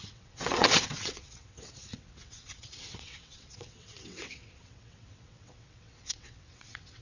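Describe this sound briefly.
Paper rustling and crackling as a folded sheet and a folded instruction manual are opened out and handled.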